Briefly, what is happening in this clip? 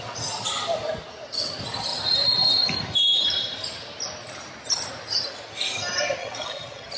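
Basketball game sounds in a large, echoing gym: a ball bouncing on the hardwood court, sneakers squeaking now and then, and players and spectators calling out.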